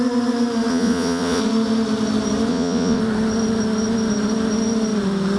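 Electric motors and propellers of an FPV multirotor in flight, heard from its onboard camera: a steady whine whose pitch sinks slowly and dips lower near the end as the throttle eases.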